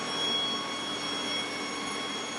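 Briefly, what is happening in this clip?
Pierce fire truck's diesel engine and fire pump running at high throttle, pumping about 1550 gallons a minute at 200 psi discharge pressure: a loud, steady drone with high whines.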